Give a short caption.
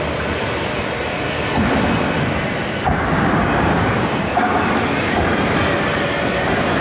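Liebherr 974 demolition excavator's diesel engine running steadily under hydraulic load as the machine swings and lowers its long-reach boom with demolition shears. A few sharp clanks stand out over the engine.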